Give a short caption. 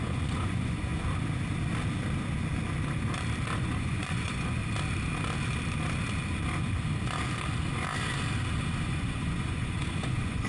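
Many sport quad (ATV) engines idling together, a steady low rumble.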